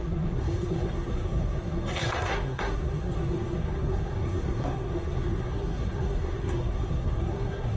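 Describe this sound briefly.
Steady machine hum and low rumble of an industrial laundry room, with one constant mid-pitched tone, broken by a few clicks and knocks.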